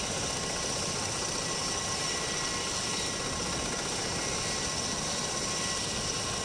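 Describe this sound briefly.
Turboshaft engines and rotors of an MV-22 Osprey tiltrotor running on a ship's flight deck: a steady rushing noise with a high whine.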